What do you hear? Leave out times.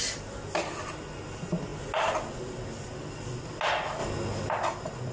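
Kitchen knife cutting apricots on a wooden cutting board.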